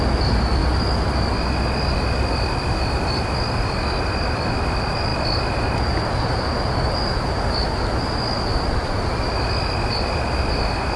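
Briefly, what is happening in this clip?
Crickets trilling steadily at night.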